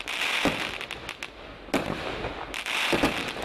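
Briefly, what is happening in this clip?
Lesli Chain Smoker consumer firework battery firing: shots launch one after another, with red stars and crackling stars bursting.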